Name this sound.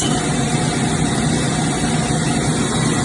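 spindle motor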